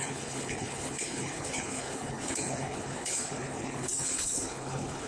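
Steel tongs clinking against an iron tawa as a roti is turned and shifted on it: a handful of short, light metal clicks at uneven intervals, with a quick cluster of clicks a little past three and a half seconds in, over a low steady hum.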